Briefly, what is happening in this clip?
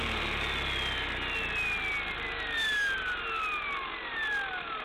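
Small engine running steadily, close and loud.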